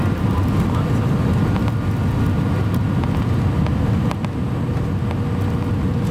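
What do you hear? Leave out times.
Cabin noise aboard an Airbus A319 on approach: a steady, loud rumble of engine and airflow noise with a few steady tones over it.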